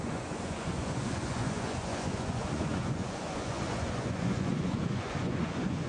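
Surf breaking over a sandy river bar, a steady wash of waves with wind buffeting the microphone.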